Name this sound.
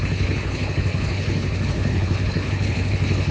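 engine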